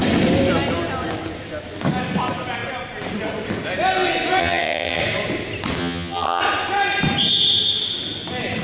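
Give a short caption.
Rubber dodgeballs bouncing and smacking off the hardwood gym floor and players at irregular moments, with short sneaker squeaks and players' voices, all echoing in a large gym.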